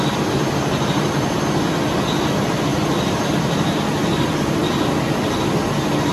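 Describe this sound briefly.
Industrial water chiller running on test: a steady, loud mechanical drone with a constant low hum that does not change.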